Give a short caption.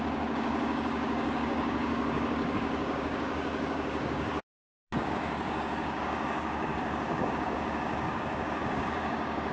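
A tractor engine running steadily under load while it drives a sawmill by a flat belt.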